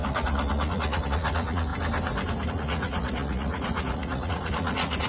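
Handheld torch flame burning steadily over wet acrylic paint: an even hiss with a low rumble and a fast flutter.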